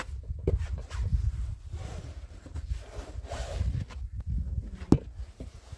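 Footsteps and rustling on rocky ground under a low rumble of camera handling noise, with a sharp click about five seconds in.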